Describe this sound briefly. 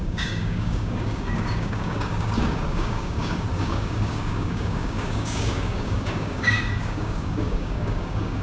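Supermarket ambience: a steady low hum, with scattered clicks and knocks and a few short high beeps.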